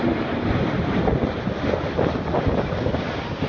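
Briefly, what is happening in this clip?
Airbus A380 airliner passing low overhead, the loud, steady rushing noise of its four jet engines.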